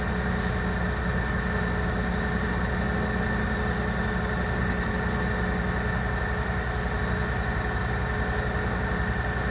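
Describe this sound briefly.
A steady engine hum, the fire engine's motor and pump running to feed the foam hose lines.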